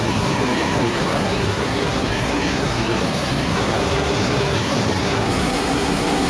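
Parvati River, a fast mountain river, rushing over boulders through whitewater rapids: a steady, even sound of running water.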